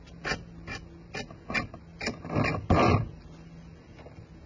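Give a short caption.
Paintbrush scrubbing and dabbing oil wash over a plastic model tank: a long run of short scratchy strokes and taps, with a few louder knocks.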